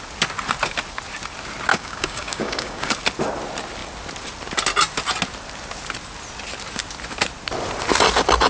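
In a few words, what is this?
knife scraping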